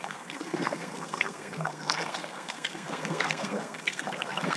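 Kayak paddle strokes in calm water: the blades dip and pull with small, irregular splashes and drips.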